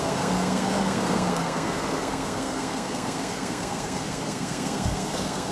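Steady low hum of a vehicle engine idling, with a soft low thump about five seconds in.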